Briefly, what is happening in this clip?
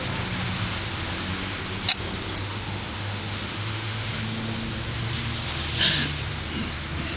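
Outdoor background of indistinct distant voices over a steady hiss.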